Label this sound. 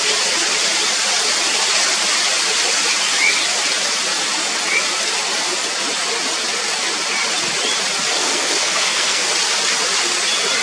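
ambience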